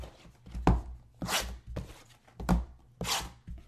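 Shrink-wrapped cardboard trading-card hobby boxes being handled and set down on a table mat: about five separate dull thuds and knocks, the heaviest near 1 s and near 3 s in.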